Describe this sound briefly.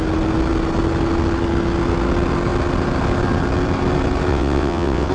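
KTM RC200's single-cylinder engine through its loud exhaust, cruising at steady revs with wind rushing over the microphone.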